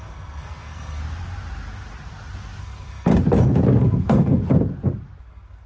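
Split firewood logs dropped into a wheelbarrow: a quick run of about half a dozen wooden knocks and clunks starting about three seconds in and lasting about two seconds. Before it, only a steady soft hiss.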